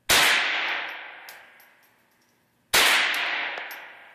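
.22 rifle fired twice, about two and a half seconds apart. Each shot is a sharp crack with a long echo that dies away in the indoor range.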